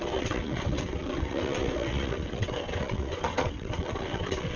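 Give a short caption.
Two Beyblade Burst spinning tops, Wizard Fafnir and Unperfect Phoenix, whirring in a plastic stadium, with frequent sharp clicks as they strike each other and the stadium wall.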